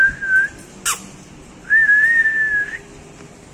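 A person whistling to call a rooster: a short whistle, a sharp click about half a second in, then a longer, nearly level whistle of about a second.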